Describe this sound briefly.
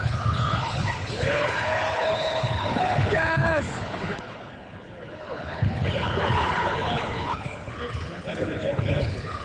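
Basketball game in a large gym: a ball bouncing on the hardwood court under a steady mix of crowd voices and shouting, with an echo from the hall.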